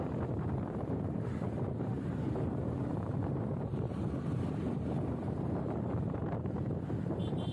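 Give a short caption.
Wind rushing over the microphone of a moving motorcycle, with the bike running underneath.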